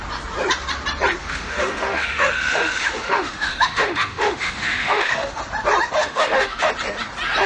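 Dogs barking and yapping at each other in a rapid run of short barks, about three a second.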